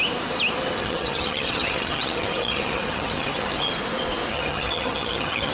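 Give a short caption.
Steady buzzing of bees around a flowering tree.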